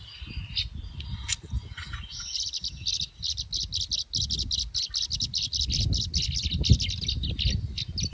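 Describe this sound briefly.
Tree swallows calling: long runs of fast, high, twittering chirps, some from the live flock and some recorded tree swallow calls played from a phone's bird app.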